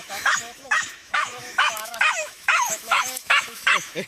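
Hunting dog barking in quick repeated barks, about two to three a second.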